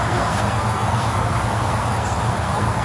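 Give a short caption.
Steady outdoor background ambience: a low hum under an even noise haze.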